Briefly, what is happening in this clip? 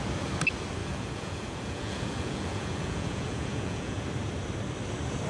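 Steady wash of ocean surf and wind.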